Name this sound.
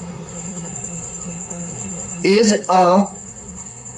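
insect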